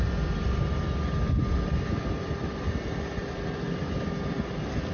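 Truck engine idling steadily under a low rumble, with one low thump about one and a half seconds in.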